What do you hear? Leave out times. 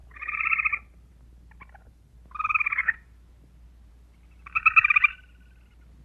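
A squirrel's rapid chattering calls: one long pulsed call.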